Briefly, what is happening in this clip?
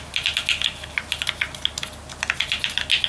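Typing on a 65% aluminium-plate mechanical keyboard with lubed, filmed H1 switches and GMK keycaps.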